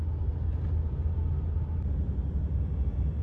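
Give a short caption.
Steady low drone of a truck cruising on the highway, heard inside the cab: engine hum and road noise with no change in pace.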